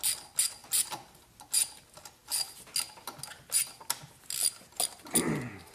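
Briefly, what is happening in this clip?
Hand ratchet clicking in short runs as a spark plug is worked loose. The clicks come in quick bursts of a few at a time with short pauses between them.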